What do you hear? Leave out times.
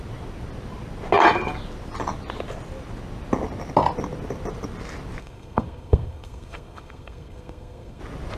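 Concrete paving blocks clinking and scraping against each other as they are shifted apart by hand.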